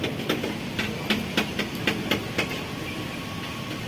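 A kitten chewing rice from a styrofoam tray close to the microphone: quick clicks, about three or four a second, that stop a little past halfway, over a steady background hum.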